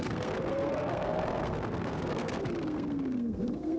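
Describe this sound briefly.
Honda Civic Si engine running under load, its pitch rising and falling with throttle and gear changes.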